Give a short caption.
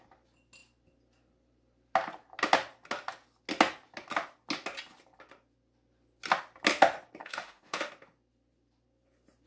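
Broccoli florets being seasoned with salt and pepper and tossed in oil in a bowl: four spells of crunchy, crackly clicking with short pauses between them.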